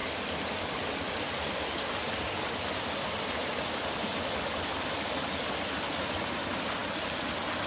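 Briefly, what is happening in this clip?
Mountain-valley stream flowing steadily.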